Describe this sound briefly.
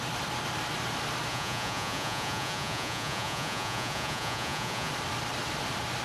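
Industrial ambience of a water processing facility.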